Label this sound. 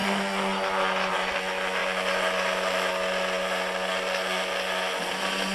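orbital sander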